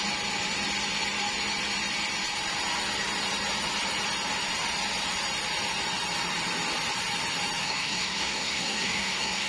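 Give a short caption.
Sawmill bandsaw running steadily while red meranti boards are fed through it, a continuous machine hum with a steady tone.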